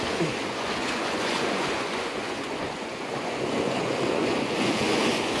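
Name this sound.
ocean waves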